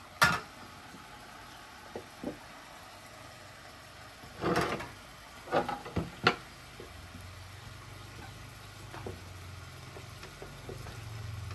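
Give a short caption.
Metal spatula scraping and clanking against an aluminium wok as pieces of meat are stirred and fry with a sizzle.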